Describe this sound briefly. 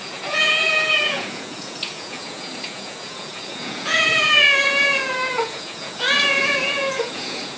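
A domestic cat giving three drawn-out meows.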